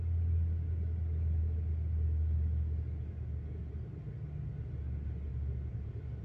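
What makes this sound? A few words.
rumble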